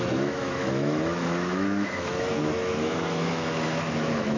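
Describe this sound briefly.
Single-cylinder four-stroke engine of a Honda FL-series off-road buggy driven hard.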